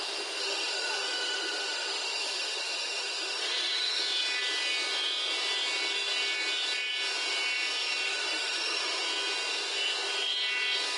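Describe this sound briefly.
CC-M1325A-3 CNC router's spindle whining steadily while its decorative-profile bit routes grooves into a wooden door panel, with the rasp of the cutter in the wood.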